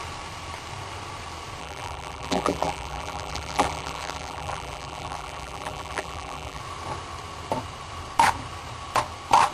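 Tomato sauce and bean water sizzling faintly in a steel frying pan, with a few light clicks, then three sharp knocks near the end as a utensil strikes the metal pan.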